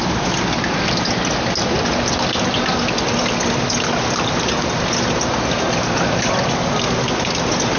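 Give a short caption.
Mirrored water fountain running: thin streams of water falling down the mirror face into its trough, a steady trickle and splash with scattered droplet ticks.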